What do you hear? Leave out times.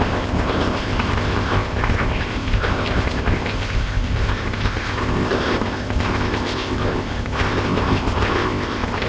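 Mountain bike riding down a dirt trail: steady wind rumble on the microphone and tyre noise, with frequent short knocks and rattles over rough ground.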